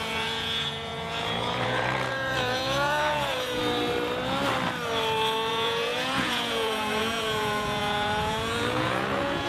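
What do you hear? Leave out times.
SAB Goblin 700 nitro RC helicopter's glow engine and rotor running at high revs.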